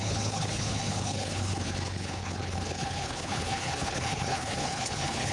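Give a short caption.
Cabin noise of a single-engine light aircraft in flight: the piston engine and propeller running steadily with a constant hum and rushing air, heard from inside the cockpit.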